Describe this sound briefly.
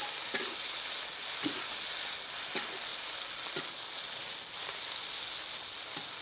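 Sliced onions, tomatoes and peppers sizzling in hot oil in a metal kadhai, stirred with a metal spatula that scrapes and clicks against the pan again and again.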